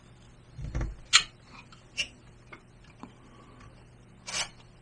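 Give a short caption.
Small hand carving tool cutting basswood: scattered short clicks and scrapes as the blade slices and pops off small chips, with an occasional low knock of the block being handled.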